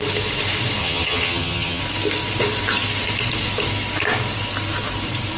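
Hot oil sizzling in a pressure cooker with cumin and fenugreek seeds crackling in it, as spoonfuls of gram flour go into the oil. A steady sizzle with scattered sharp pops and clicks, the loudest about four seconds in.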